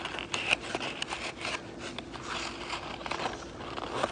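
A sheet of white printer paper rustling and crinkling as it is folded and creased by hand, with scattered small crackles.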